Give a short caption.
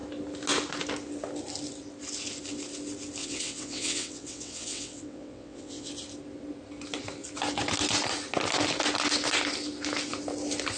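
Spice packets crinkling and rustling as they are handled, torn open and shaken out over a bowl. The sound comes in a few short crackles.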